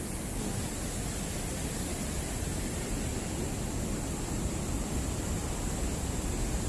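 Steady rushing of a shallow river flowing over stones below a small dam.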